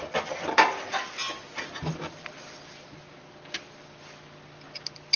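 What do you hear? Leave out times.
Irregular metallic clinks and scrapes of a combination wrench turning a nut on the steel housing of a Suburban SF-30 RV furnace.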